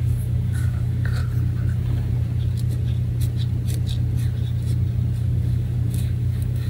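Colored pencil scratching faintly on pastel paper in short, irregular strokes, over a steady low hum.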